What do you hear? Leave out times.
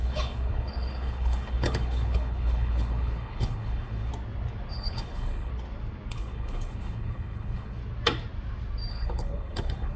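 Small scattered clicks and taps of a screwdriver backing tiny screws out of a Samsung Galaxy A13's plastic midframe, and of the screws being set down on the work mat.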